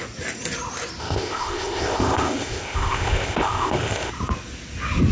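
A few separate sharp clicks of fish being cut through with a blade, over a quiet background with faint bird chirps.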